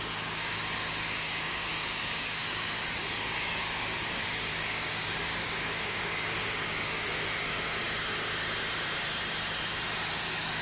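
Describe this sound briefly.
Garden tractor engine running steadily while it drives a rear-mounted rotary tiller through wet garden soil.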